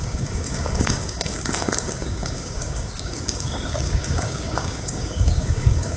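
A swarm of wood ants moving over the dry conifer-needle thatch of their mound: a faint, continuous sizzle with scattered small ticks and crackles, the sharpest about half a second in.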